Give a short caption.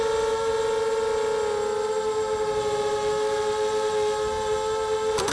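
ZMR250 FPV racing quadcopter's brushless motors and propellers whining loudly at a steady pitch, close to the onboard camera's microphone.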